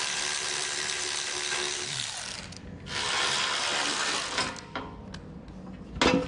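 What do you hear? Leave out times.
Cordless electric ratchet running as it backs out the 13 mm bolts holding a Jeep Cherokee's front skid plate.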